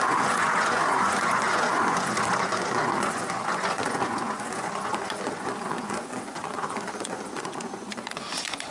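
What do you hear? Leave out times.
Plastic ball rolling fast around the circular plastic track of a cat scratcher toy. It starts suddenly and dies away slowly as the ball loses speed.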